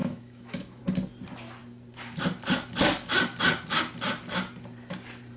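Ryobi cordless drill driving a screw into the wood of a drawer. A few light clicks, then a rhythmic scraping of about four strokes a second for a little over two seconds as the screw grinds in.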